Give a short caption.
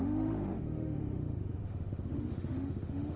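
Suzuki LT-R450 sport quad's single-cylinder four-stroke engine, heard up close from the handlebars, revving up and down again and again with the throttle as it rides.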